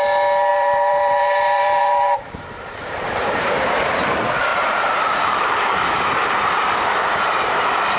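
BR A1 class 4-6-2 steam locomotive 60163 Tornado sounding one long chime whistle of several notes at once, which cuts off suddenly about two and a half seconds in. Then the locomotive and its coaches pass close by, a loud, steady rush of wheels on the rails.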